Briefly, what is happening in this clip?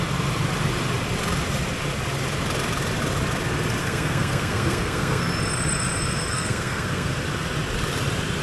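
Motorcycle riding in city traffic, heard from a helmet-mounted camera.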